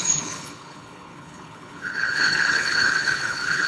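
A faint, slow deep breath: an inhale that ends about half a second in, a pause, then a long, steady exhale starting about two seconds in.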